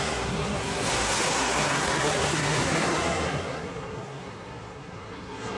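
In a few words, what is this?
kart engines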